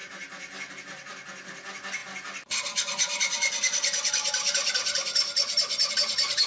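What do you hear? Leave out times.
A restored hand hacksaw cuts through a square metal tube clamped in a vise, with rapid rasping strokes of the blade on the metal.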